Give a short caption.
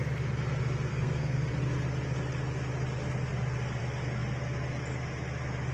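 Shantui SD16 crawler bulldozer's diesel engine running under load while it pushes wet soil, a steady low engine note.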